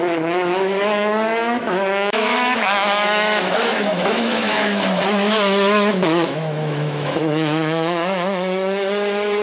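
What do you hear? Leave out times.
Rally car engine pulling hard through a stage, revving loudly and continuously.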